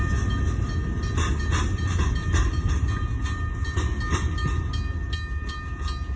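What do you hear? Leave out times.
Freight train's hopper cars rolling through a grade crossing with a steady heavy wheel rumble and clatter, while the crossing's US&S teardrop bell rings steadily.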